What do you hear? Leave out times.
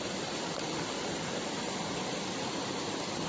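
A steady, even hiss.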